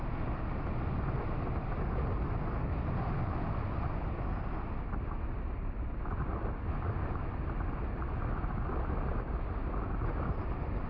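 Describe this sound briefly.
Race car at speed on a circuit: a steady, loud mix of engine, wind and road noise picked up by a car-mounted camera.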